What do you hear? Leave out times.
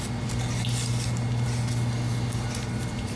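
Thin metal spatula scraping and pressing a linseed-oil and powder paste against a glass plate, giving faint, short scrapes and ticks: the rub-out stage of an oil absorption test, working the oil into the powder. A steady low hum runs underneath.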